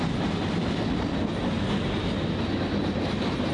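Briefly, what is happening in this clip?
A diesel-hauled freight train passing at track side. A steady low locomotive engine drone comes first.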